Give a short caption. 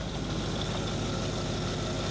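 4x4's engine running at low speed on a rutted dirt track.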